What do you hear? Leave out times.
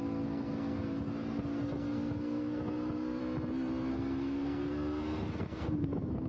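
Motorcycle engine pulling under throttle, its note slowly rising as the bike gathers speed.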